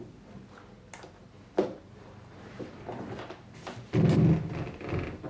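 A few light clicks and taps on a desk, then louder handling noise, rubbing and a bump, as an Amazon Echo Show 2 smart display is gripped and lifted about four seconds in.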